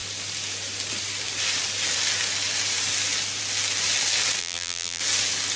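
Sliced leek sizzling in hot olive oil in a frying pan while being stirred with a silicone spatula. The sizzle grows louder about one and a half seconds in.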